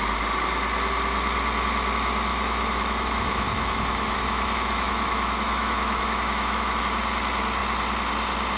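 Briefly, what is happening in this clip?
Tractor engine idling steadily.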